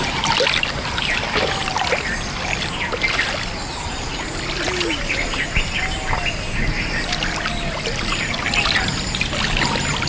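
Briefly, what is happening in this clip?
Water splashing and lapping in a shallow, weedy pond, with scattered short bird chirps over the top.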